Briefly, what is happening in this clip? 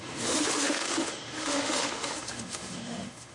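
Hands rummaging in a cooler of caught fish to pull one out.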